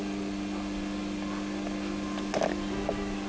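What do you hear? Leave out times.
Steady electrical hum from the bench equipment.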